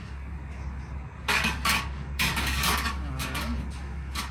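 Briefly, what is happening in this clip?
Metal trays and an aluminium pan clattering and scraping as they are slid back into the lower part of a Masterbuilt electric smoker, several separate clanks, over a steady low hum.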